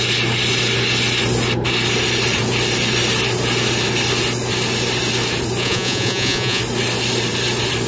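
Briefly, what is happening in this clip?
Airbrush spraying paint: a few short hissing bursts.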